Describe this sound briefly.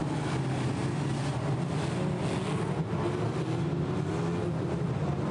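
Engines of many old pre-1970 banger cars running and revving together in a demolition derby, several pitches rising and falling over one another.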